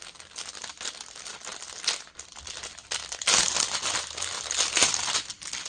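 Plastic bag crinkling and rustling as it is handled, getting louder about three and a half seconds in.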